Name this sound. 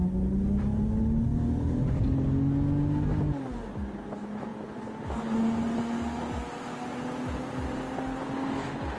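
car engine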